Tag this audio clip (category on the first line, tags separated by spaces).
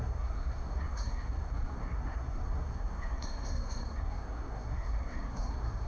Soundscapes > Nature
soundscape raspberry-pi field-recording alice-holt-forest meadow nature phenological-recording natural-soundscape